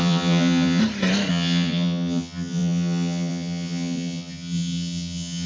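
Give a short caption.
Off-road 4x4's engine revving hard and repeatedly.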